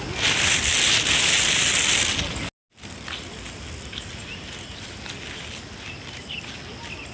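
Phone being handled: a loud hissing rustle for about two seconds as the phone is turned round, then the sound cuts out for a moment. Afterwards there is a faint outdoor background with a few short high chirps.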